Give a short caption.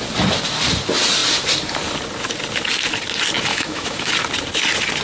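Shimeji mushroom clusters being torn apart by hand, pieces dropping into a glass bowl: quiet, scattered soft tearing and crackling with a few sharp ticks.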